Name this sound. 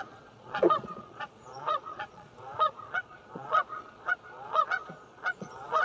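goose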